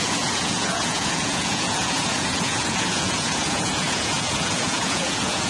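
Waterfall rushing and churning through a narrow rock channel, a steady, unbroken roar of falling water.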